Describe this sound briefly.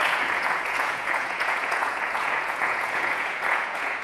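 Audience applauding.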